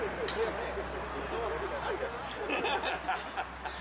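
Indistinct men's voices calling out across the pitch, louder for a moment near the end, over a steady low background hum.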